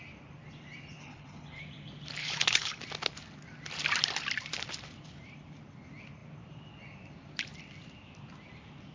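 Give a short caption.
Australian magpie bathing in a shallow birdbath, dipping and beating its wings in the water.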